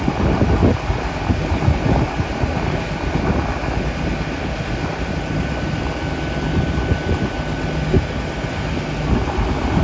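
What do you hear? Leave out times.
Wind buffeting the microphone in irregular low gusts over a steady outdoor rush.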